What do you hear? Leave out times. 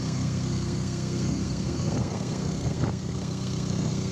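Motorcycle engine of a tricycle (motorcycle with sidecar) running steadily on the move, with a steady rush of wind and road noise.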